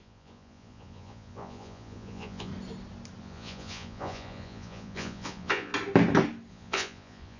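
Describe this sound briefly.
Pneumatic impact wrench hammering in a string of short bursts on the nut of a lawn mower's drive pulley, trying to break it loose so the pulley can come off.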